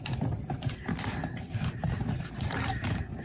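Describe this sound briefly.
Fingernails picking and scratching at the packing tape on a cardboard shipping box, a run of small irregular scratches and taps.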